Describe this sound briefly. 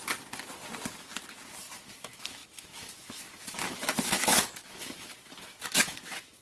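A hand rummaging inside a Wilson Roland Garros tennis racket bag, the bag's nylon fabric and the things packed in it rustling and crinkling in a series of uneven swishes.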